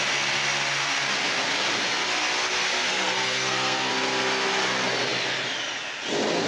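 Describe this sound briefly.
Electric hammer drill boring into a concrete floor, running steadily.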